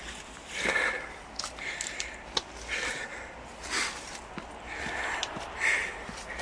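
A person breathing heavily close to the microphone, puffs coming about once a second, while walking with faint footsteps on a stony dirt path.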